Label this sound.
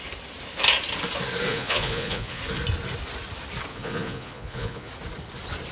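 tree branches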